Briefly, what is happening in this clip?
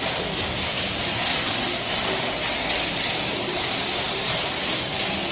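Heavy rain falling, a dense, steady hiss.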